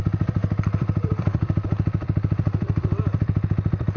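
Yamaha R15's single-cylinder four-stroke engine idling steadily, an even beat of about a dozen pulses a second.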